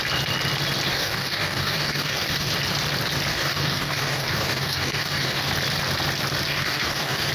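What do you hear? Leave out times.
Water jet from a thin pressure hose spraying onto the dusty condenser coil of a split air conditioner's outdoor unit, a steady hiss and spatter, over the steady hum of a motor.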